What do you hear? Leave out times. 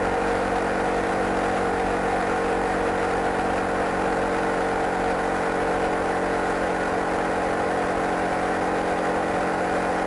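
Open-wheel racing car's engine heard onboard at speed.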